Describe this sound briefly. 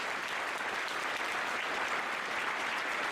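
Audience applauding steadily.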